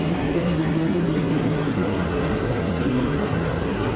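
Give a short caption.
Cessna 152's four-cylinder Lycoming engine and propeller droning steadily in level cruise, heard inside the cockpit, with no change in power.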